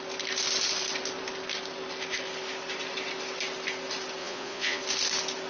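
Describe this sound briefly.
Crispy cooked bacon being crumbled by hand over a plastic cutting mat: scattered brittle crackles and snaps, some in short quick clusters.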